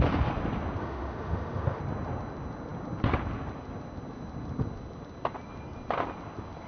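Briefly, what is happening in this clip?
Aerial fireworks bursting.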